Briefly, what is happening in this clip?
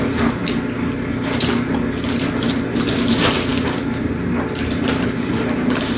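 A person biting and chewing pieces of dry edible clay.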